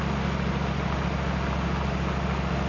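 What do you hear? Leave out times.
Heavy-haulage tractor units' diesel engines running steadily at low speed while pulling a very heavy load, a deep, even drone with no change in pitch.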